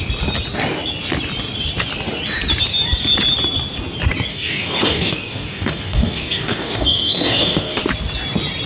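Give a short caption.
Irregular footsteps and scuffs of people walking up an outdoor stone stairway, with faint bird chirps in the background.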